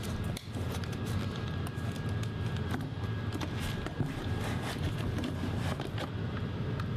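Plastic clicks, knocks and rattles of a Dell Inspiron 17 7778 laptop's palm rest and display assembly being handled and turned over on a table, over a steady low hum.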